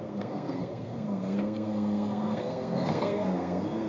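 Several jet ski engines running at high revs, their pitch wavering and then climbing near the end.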